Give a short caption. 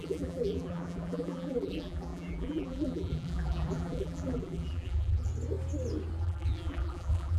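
Domestic pigeons cooing in their cages.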